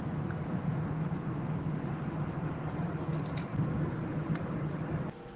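Steady machinery noise in a ship's steering gear room, a strong low hum under a noisy rush. A few sharp clicks about three to four and a half seconds in come from the low-level float switch's connector plug being handled and pulled off the oil tank. The machinery noise cuts off abruptly near the end.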